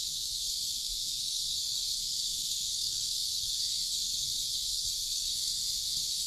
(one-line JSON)
{"title": "中路復育公園, Taoyuan Dist. - under the tree", "date": "2017-07-05 17:09:00", "description": "Cicadas and birds, under the tree", "latitude": "24.96", "longitude": "121.29", "altitude": "117", "timezone": "Asia/Taipei"}